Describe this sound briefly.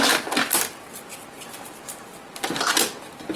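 Plastic parts of an Acer Aspire 5315 laptop clicking, tapping and rattling under the hands as the keyboard is lifted off and internal cables and connectors are worked free, in irregular sharp clicks.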